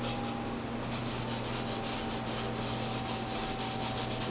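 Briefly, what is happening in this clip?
Paintbrush strokes scratching across a canvas: quick runs of short rubbing strokes, with a faint steady hum underneath.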